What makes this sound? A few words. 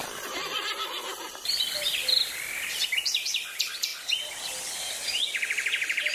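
animals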